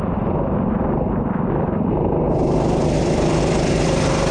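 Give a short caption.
A racing engine runs hard through a practice lap, its pitch rising and falling again and again as it accelerates and slows for corners.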